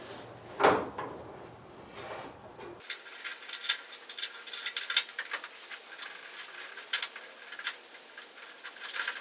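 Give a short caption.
Hands working metal parts and tools at the front of a 1963 Chevy pickup's grille.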